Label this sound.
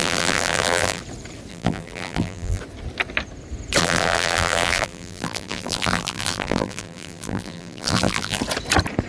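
water splashing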